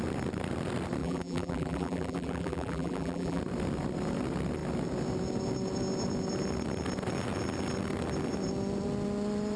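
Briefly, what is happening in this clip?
TRIQ 450 quadcopter's brushless motors and propellers buzzing in flight, heard from the onboard camera.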